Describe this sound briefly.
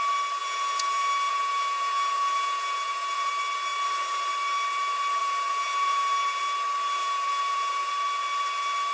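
A steady high-pitched whine over a hiss, from a small motor running without a break.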